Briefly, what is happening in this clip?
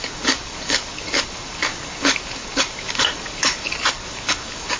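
Someone biting and chewing crisp pickled daikon radish slices.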